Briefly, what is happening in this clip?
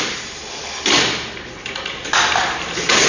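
Automated aluminium pipe-and-roller material-handling line driven by a pneumatic rack, running through its cycle: continuous metallic rattling and clattering of rollers, tubes and trays.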